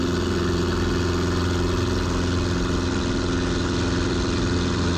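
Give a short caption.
Propeller and four-cylinder Lycoming engine of a 1965 Mooney M20E running at low power.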